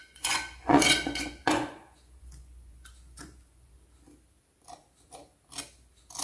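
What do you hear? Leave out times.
A small tool clicking and tapping lightly against a painted glass bottle as gold paste is dabbed on.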